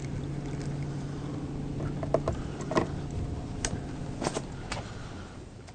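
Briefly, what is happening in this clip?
Boat motor running with a steady low hum.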